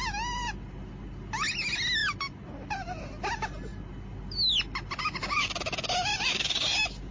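Asian palm civet calling: a series of shrill, wavering squeals, each under a second long. About four and a half seconds in comes a quick falling squeal, followed by a longer, harsh rasping call.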